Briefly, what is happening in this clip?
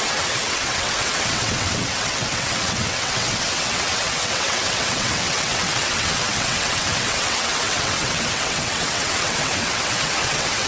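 Memorial fountain water falling in a curtain of thin streams and splashing into a pool.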